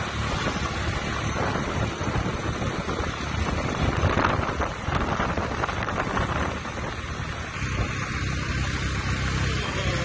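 Wind buffeting the microphone over the running engine of a moving road vehicle, with a steadier low engine drone from about seven and a half seconds in.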